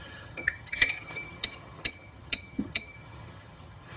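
A paintbrush clinking against the rim of a glass water jar as it is rinsed: about five sharp, ringing clinks roughly half a second apart.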